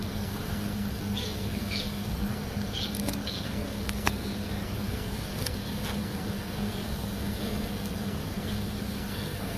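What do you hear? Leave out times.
Egg omelette frying in a grill pan: a steady faint sizzle with scattered small crackles and pops.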